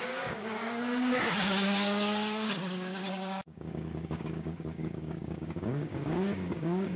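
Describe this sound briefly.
Rally car engines at full effort, a series of clips. Cars accelerate through a hairpin with the revs rising and falling at each gear change.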